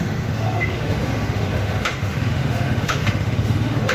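Busy street-stall ambience: indistinct background voices over a steady traffic hum, with a few sharp knocks or clinks, about two seconds in and again a second later.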